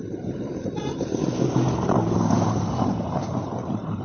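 Auto-rickshaw driving through floodwater past the microphone: its small engine runs under the rush and splash of the water it pushes aside. The sound swells about a second in, is loudest around the middle, then eases off as it passes.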